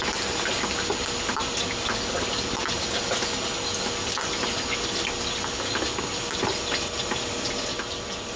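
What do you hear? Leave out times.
Light rain.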